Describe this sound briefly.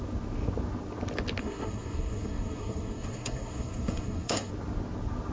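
A few scattered sharp clicks over a faint low rumble.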